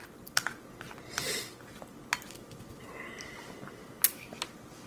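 A toddler eating in a high chair: a few faint, sharp clicks and taps from the spoon and her mouth over quiet room tone, the loudest about four seconds in.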